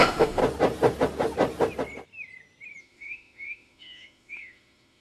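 Steam locomotive chuffing, about five beats a second, fading out and cut off about two seconds in. A few short, high bird chirps follow over near silence.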